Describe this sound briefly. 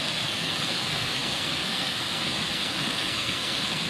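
Fast stream rushing and splashing over boulders in white-water rapids, a steady, unbroken rush of water.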